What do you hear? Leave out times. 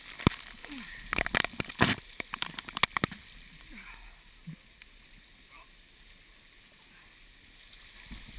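Water spray pattering on the camera.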